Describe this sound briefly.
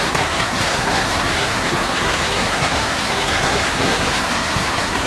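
Heavy hail pelting a swimming pool and concrete patio: a loud, dense roar of countless hailstone impacts with sharp cracks.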